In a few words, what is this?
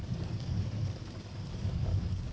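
rumble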